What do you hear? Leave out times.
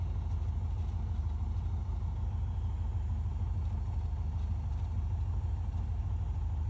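Cessna 150's four-cylinder Continental O-200 engine running at low taxi power, a steady low drone heard from inside the cockpit.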